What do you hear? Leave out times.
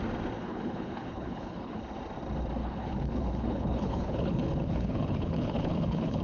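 Belanger Freestyler soft-cloth automatic car wash heard from inside the car: spinning cloth and foam brushes scrub and slap against the body and windows over spraying water and machinery.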